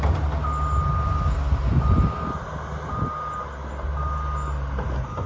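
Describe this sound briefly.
Wheel loaders at work.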